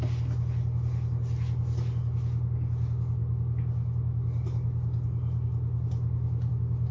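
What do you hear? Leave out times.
Steady low hum, with a few light taps and knocks over it.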